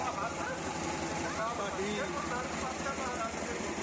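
A diesel generator running steadily with a fast, even beat, with several people's voices talking over it.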